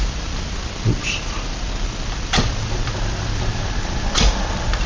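Four short, sharp clicks a second or two apart as small objects are handled on a workbench.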